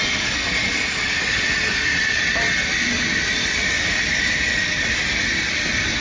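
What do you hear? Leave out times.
Union Pacific Big Boy No. 4014, a 4-8-8-4 articulated steam locomotive, rolling slowly past with a steady rumble and hiss, and a high whine that slowly rises in pitch.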